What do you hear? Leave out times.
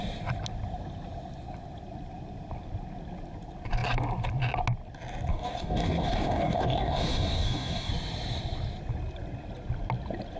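Scuba diver breathing through a regulator underwater.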